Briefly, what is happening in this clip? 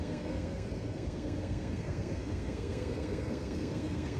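CSX freight cars rolling steadily past at a grade crossing: a continuous low rumble of steel wheels on rail, with clickety-clack rattling that swells and eases as the cars go by.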